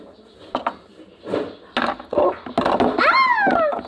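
Hard plastic toy pieces knocking a few times as dolls and dollhouse parts are handled, with a quick cluster of knocks near three seconds in. Near the end a child's voice slides down in pitch in one drawn-out exclamation.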